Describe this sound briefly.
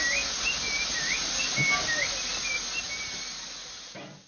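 Steam hissing steadily from a GWR Manor class 4-6-0 steam locomotive.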